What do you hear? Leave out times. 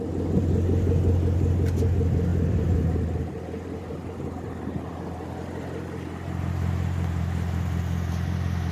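Chevrolet Camaro ZL1's supercharged 6.2-litre V8 idling with a steady, deep exhaust rumble.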